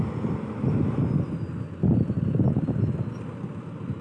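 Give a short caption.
Rice combine harvester's engine running loudly at close range.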